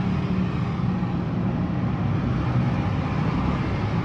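Steady background traffic noise, with a low hum that fades out under a second in.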